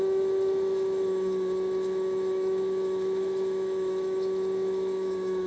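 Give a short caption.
Steady whine of the Multiplex EasyStar's electric pusher motor and propeller, heard from on board the plane, holding an even pitch under a light rush of air noise.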